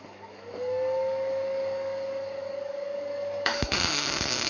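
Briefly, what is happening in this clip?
Electric welding of an M8 nut onto the back of a steel panel.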